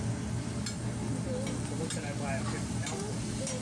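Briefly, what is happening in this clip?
Shrimp sizzling on a hot teppanyaki steel griddle while a metal spatula stirs and scrapes them, with a dozen or so sharp clacks of the spatula striking the plate at irregular intervals.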